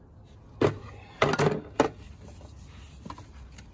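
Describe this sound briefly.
Scattered clicks, clanks and scrapes of hand tools and metal parts being handled in a car's engine bay.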